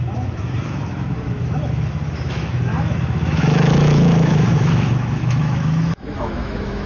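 Harley-Davidson X440 single-cylinder engine running, with voices over it. About halfway through it gets louder and higher for a couple of seconds, then drops back.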